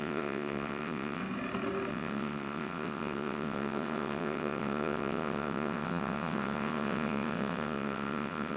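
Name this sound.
model locomotive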